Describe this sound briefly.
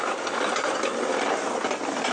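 Irregular metal clattering and clicking from a home-made narrow-gauge railway wagon loaded with wheelbarrows as it is handled and pushed along the rails.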